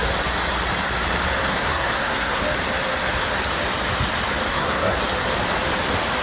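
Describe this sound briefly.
Steady hum of city road traffic, an even noise with no single sound standing out.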